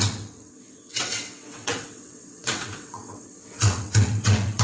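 A small stone pestle pounding garlic cloves to crush them: quick, dull knocks about three to four a second. A short run comes at the start and another from about four seconds in, with a few scattered knocks between.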